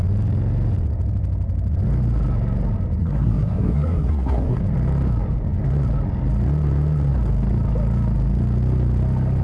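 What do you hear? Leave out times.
Side-by-side UTV engine running at a low idle.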